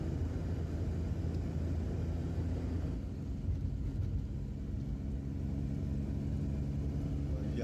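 Inside a moving vehicle at highway speed: a steady low rumble of engine and tyre noise, with a deep, even engine hum. Two brief thumps come around three and a half seconds in.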